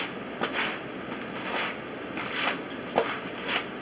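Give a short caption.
Wool being hand carded.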